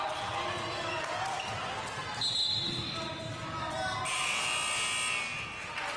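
Gym din of voices and a basketball bouncing on a hardwood floor, cut through by two high whistle blasts: a short one about two and a half seconds in and a longer one from about four seconds to near the end, a referee's whistle stopping play.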